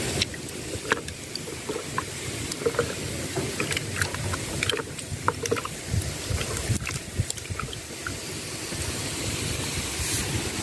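Hands squeezing and mashing a ripe noni fruit in a plastic tub of water: irregular sloshing and squelching with small splashes and clicks.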